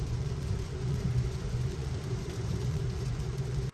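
Steady low rumble of a car heard from inside the cabin while driving on a wet road: engine and tyre noise. It cuts off abruptly just before the end.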